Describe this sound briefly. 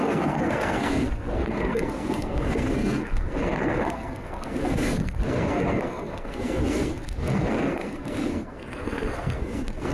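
Kayak paddle strokes splashing.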